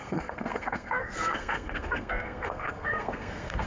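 A person laughing in short, high-pitched bursts, with several sharp knocks and snaps in between.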